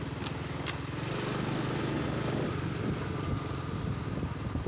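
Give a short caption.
A road vehicle's engine running at a steady pitch while on the move, over a steady rush of road and wind noise. Wind buffets the microphone in two gusts.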